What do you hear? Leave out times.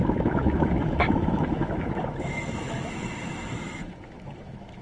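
Underwater sound picked up by a camera held below the surface.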